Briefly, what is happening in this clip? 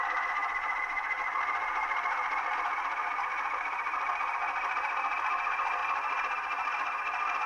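Sound-fitted Bachmann Class 20 model diesel locomotive playing its engine sound: a steady diesel running with a high whine that climbs slowly in pitch.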